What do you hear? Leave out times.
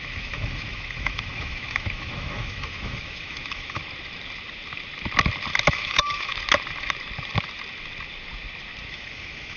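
Hailstones striking a GoPro's plastic waterproof housing: a dense, irregular patter of sharp ticks and taps, heavier in spells.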